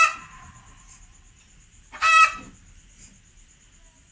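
Two short, loud farm-animal calls about two seconds apart, each lasting about half a second, over a steady high-pitched whine.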